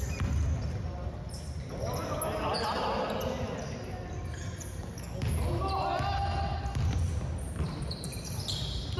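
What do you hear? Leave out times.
Basketball being dribbled and bounced on a wooden gym floor during live play, heard as repeated low thuds, with players' voices calling out across the hall.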